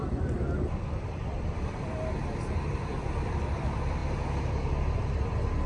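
Diesel engines of parked coach buses idling, a steady low rumble.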